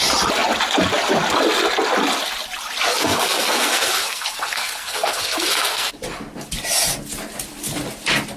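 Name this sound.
water splashing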